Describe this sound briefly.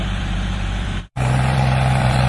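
Diesel tractor engines running steadily under heavy load while pulling loaded trolleys through sand.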